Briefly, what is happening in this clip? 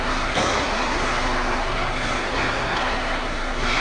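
Ice hockey play in an indoor rink.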